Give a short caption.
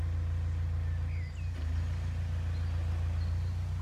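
Narrowboat engine running steadily with the boat under way.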